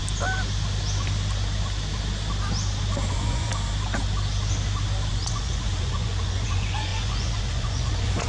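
Outdoor forest ambience: a steady low hum and hiss with scattered short, high chirps and squeaks coming and going throughout.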